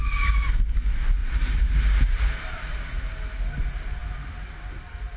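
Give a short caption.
Water-ride boat moving through a dark-ride scene: a low rumble with water sloshing.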